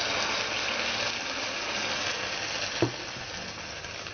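Water poured into a hot wok of oil-fried chilies and shallots, hissing and sizzling loudly as it hits the hot oil. A single knock about three seconds in, after which the sizzle is quieter.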